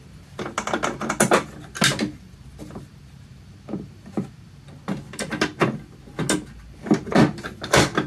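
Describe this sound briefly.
Clicks, knocks and clatter of hard plastic parts on a PFAFF Synchrotronic 1229 sewing machine being handled: the detachable extension table snapping off the free arm and covers being opened and closed. The sounds come as separate clicks and short clusters of knocks with pauses between them.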